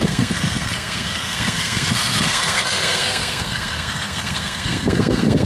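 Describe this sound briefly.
Street traffic noise: vehicles running past on the road, a low rumble with a high hiss.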